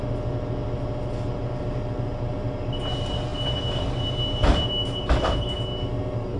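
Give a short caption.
Solaris Urbino 18 IV articulated bus with a DAF diesel engine and Voith DIWA 6 automatic gearbox, heard from inside the passenger cabin: the engine runs steadily at idle.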